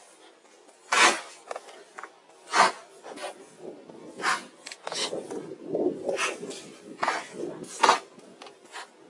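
Irregular short scraping and rubbing strokes, close and dry, with sharper ones about half a second in, near two and a half seconds in and about seven and a half seconds in.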